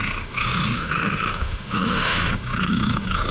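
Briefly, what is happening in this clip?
Domestic cat purring faintly while being stroked.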